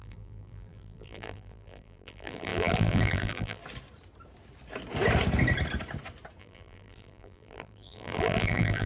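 Victa 160cc two-stroke lawnmower engine being pull-started three times. Each pull cranks it over for about a second and it does not catch; fuel is squirting from its leaking primer bulb cap.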